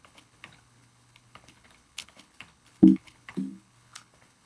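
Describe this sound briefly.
Typing on a computer keyboard: a scatter of quick, light key clicks over a faint steady low hum.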